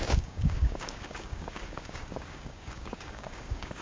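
Footsteps of a person walking outdoors with the camera on them, heavier in the first half second, then a run of soft, irregular steps.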